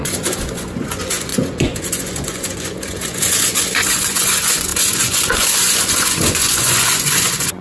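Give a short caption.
Aluminium foil crinkling and rustling as it is handled and wrapped around a burrito, with scattered crackles and light taps.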